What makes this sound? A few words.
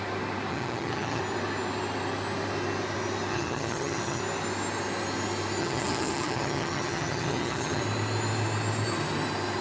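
CNC router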